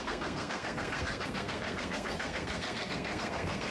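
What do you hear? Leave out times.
A double-headed pair of GWR Castle class 4-6-0 steam locomotives working hard up a steep gradient, heard from an open carriage window, with the carriage wheels running on the rails. The sound is loud and steady throughout.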